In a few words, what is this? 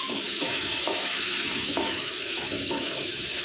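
frying pan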